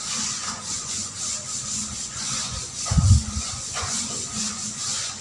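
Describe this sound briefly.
Cloth duster wiping chalk off a blackboard: a run of quick back-and-forth rubbing strokes.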